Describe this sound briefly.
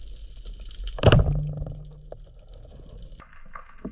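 Underwater ambience picked up by a camera mounted on a speargun: a steady high hiss over low, rumbling water noise, with scattered clicks.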